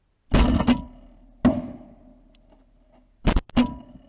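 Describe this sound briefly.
A volley of about six shotgun shots at flying ducks.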